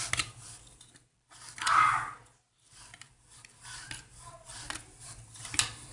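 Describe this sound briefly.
Football trading cards being flipped through by hand, each card sliding off the stack with quick, irregular swishes and clicks of card edges.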